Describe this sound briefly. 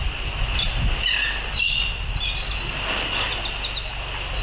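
Wind buffeting the microphone in gusts, over a steady high whine, with scattered short high chirps.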